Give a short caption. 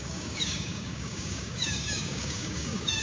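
A bird calling repeatedly.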